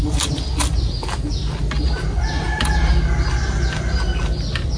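A rooster crows once in the background, a long drawn-out call in the middle, over a few sharp clicks and a steady low rumble.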